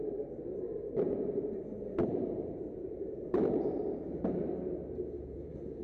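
Padel rally: a ball struck back and forth with padel rackets, five sharp hits about a second apart, echoing in an enclosed hall.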